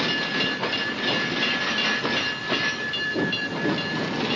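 Railroad freight cars rolling past on the track: a steady rumble with irregular clanks and clatter, and a high-pitched squeal of the wheels held throughout.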